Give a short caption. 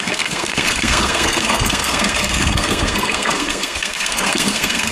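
Mountain bike rolling down a rocky dirt trail: tyres crunching over rock and gravel, with frequent rattles and knocks from the bike.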